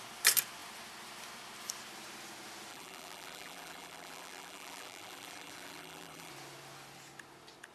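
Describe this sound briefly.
Clear tape being pulled off the roll and cut with scissors to mend a paper picture book.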